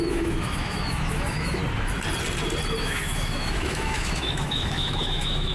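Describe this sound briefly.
Mohammadabadi pigeons cooing.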